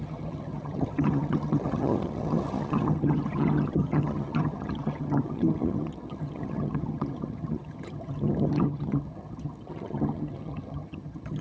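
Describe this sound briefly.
Water lapping and splashing around a sea kayak's hull, with irregular sharp slaps of water.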